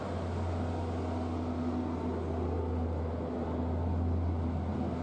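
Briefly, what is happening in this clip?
ODEG Stadler GTW diesel multiple unit (class VT 646) moving along the platform with its diesel engines running.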